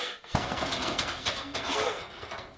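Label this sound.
human breathing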